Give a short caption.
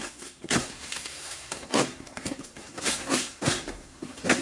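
Packing tape being ripped and peeled off a cardboard shipping box, with irregular crackling and several sharp, louder rips as the tape holds fast.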